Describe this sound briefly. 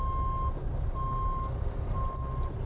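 Heavy Kenworth rotator tow truck's diesel engine running as it crawls over rough ground.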